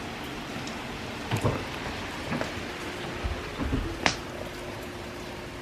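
Rain falling hard in a steady hiss, with a few scattered louder drops and one sharp tick a little past four seconds in.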